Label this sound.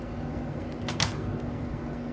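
plastic bag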